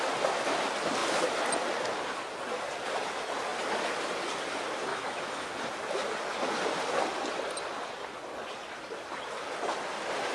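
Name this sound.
ocean waves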